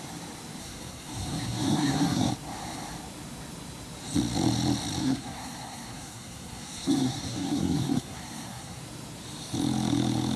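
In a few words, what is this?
dog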